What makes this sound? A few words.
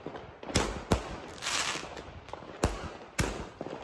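fireworks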